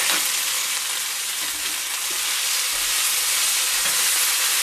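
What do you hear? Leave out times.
Asparagus and bell pepper sizzling as they are stir-fried in a nonstick frying pan.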